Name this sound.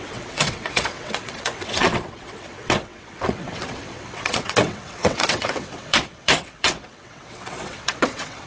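tool strikes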